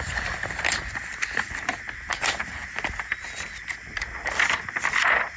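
Scattered clicks, taps and rustling, with two sharper clicks about a second and two and a half seconds in and a brief rustle near the end.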